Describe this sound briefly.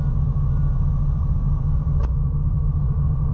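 Gasoline V8 engine of a GMC Savana 3500 utility van idling, a loud, steady low rumble with a faint steady tone above it. A few sharp clicks from handling the open compartment door cut in.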